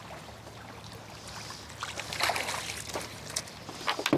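Light wind and water noise around a small boat with a faint steady low hum, then a quick cluster of sharp knocks on the boat's deck near the end.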